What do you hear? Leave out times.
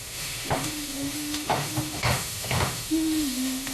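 Meat, onion and zucchini sizzling in oil in a frying pan while a wooden spatula stirs them, knocking and scraping against the pan in many short clicks over a steady sizzle.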